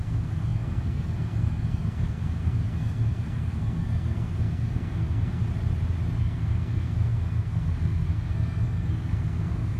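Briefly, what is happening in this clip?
Steady low rumble from inside a pushback tug's cab as it pushes an Airbus A380 back, mixed with the A380's two outboard engines (1 and 4) running at idle. A steady hum sits over the rumble and drifts slightly in pitch.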